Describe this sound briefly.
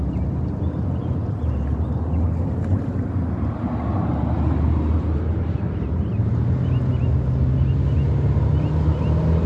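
Wind rumbling on the microphone.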